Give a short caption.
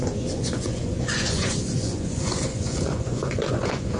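Cloth bath blanket rustling as it is pulled and arranged, with soft knocks from a training manikin's jointed legs being moved and set down on the bed.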